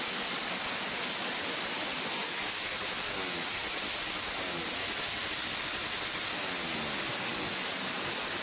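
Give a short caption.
Motorcycle with an aftermarket exhaust pipe revved hard and held at high revs in a loudest-exhaust contest, a steady, deafening blast of exhaust noise.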